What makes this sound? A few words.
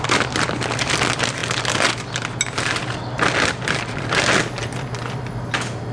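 cardboard packaging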